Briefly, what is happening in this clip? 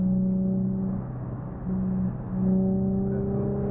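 Car engines accelerating at highway speed, heard from inside a car's cabin.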